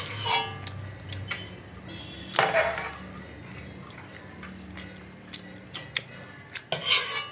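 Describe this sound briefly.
A person eating rice and meat from a plate: chewing and mouth sounds, with scattered clinks and scrapes of the plate and food being stirred.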